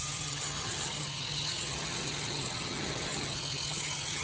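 Reciprocating saw (Sawzall) running steadily while cutting through a suspension bushing to trim it down, cutting easily. Its motor pitch shifts slightly a couple of times.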